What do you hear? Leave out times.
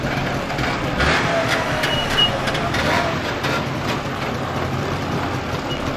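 Classic East German cars pulling away one after another at low speed, their engines rising and fading as each passes close by.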